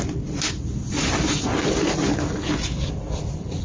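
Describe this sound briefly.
Zippers of a soft fabric tool case being pulled open in several runs, with fabric handling noise in between and a couple of sharp clicks.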